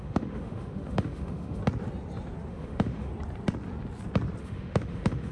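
Aerial fireworks shells going off in quick succession: about nine sharp bangs, roughly one every two-thirds of a second, over a steady low rumble.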